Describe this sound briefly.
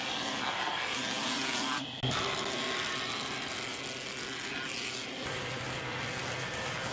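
Nisino combination jointer-planer running steadily, its cutter head humming with the hiss of planing as wooden pallet boards are fed over and through it. The sound jumps abruptly several times between passes.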